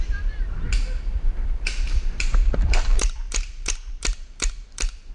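Paintball marker firing a rapid string of about ten sharp pops, the last six loud and evenly spaced at about three shots a second, then stopping.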